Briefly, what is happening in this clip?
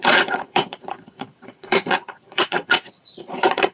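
Plastic LEGO bricks clicking and scraping on a hard tabletop as pieces are picked up, pressed together and moved about. There are irregular sharp clicks throughout.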